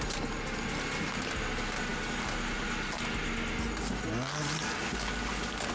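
2007 Lincoln Town Car's 4.6-litre V8 idling while the steering wheel is worked from lock to lock to bleed air from the power steering, with a short rising whine from the power steering pump about three and a half seconds in. A few light clicks come from the wheel being turned.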